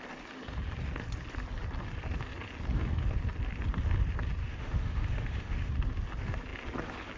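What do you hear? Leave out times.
Singlespeed mountain bike descending a dirt trail: tyres grinding over gravel and rock with a steady stream of small rattles and clicks from the bike.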